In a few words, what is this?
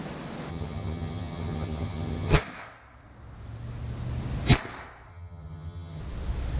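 gun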